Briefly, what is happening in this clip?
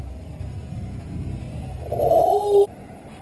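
Low rumble of wind buffeting the microphone.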